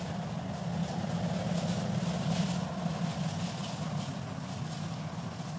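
Steady low hum of an engine running, with a faint hiss over it, swelling slightly in the middle.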